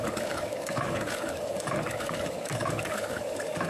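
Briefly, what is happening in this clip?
Hand water pump at a well being worked stroke after stroke.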